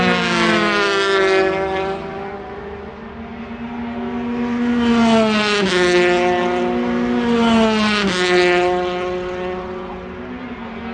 Unnamed Road, Derby, UK - British Motorcycle Grand Prix 2004 ... 125 Qualifying ...
British Motorcycle Grand Prix 2004 ... 125 Qualifying ... one point stereo mic to minidisk ... date correct ... time optional ...
23 July 2004